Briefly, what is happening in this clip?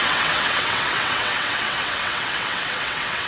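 Loud hiss of gas venting at the Falcon 9 launch pad.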